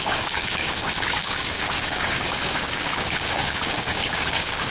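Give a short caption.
Steady rain falling, with a dense patter of individual drops throughout.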